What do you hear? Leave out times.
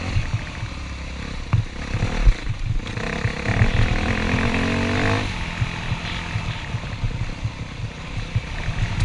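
Dirt bike engine being ridden, its pitch rising and falling repeatedly as the throttle is opened and closed, with heavy wind buffeting on the microphone.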